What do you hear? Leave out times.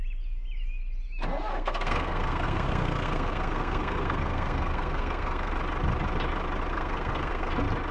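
Steady tractor-engine running sound as the toy tractor drives.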